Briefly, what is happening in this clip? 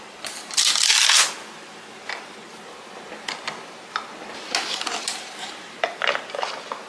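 Hands handling food. Chocolate pretzels rustle and tap against a glass container, and a plastic lid is pressed on with a few sharp clicks of its snap latches.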